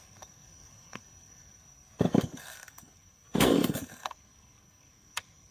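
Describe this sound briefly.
Gas chainsaw being pull-started.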